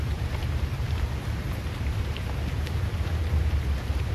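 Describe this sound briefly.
Steady rain falling on garden leaves.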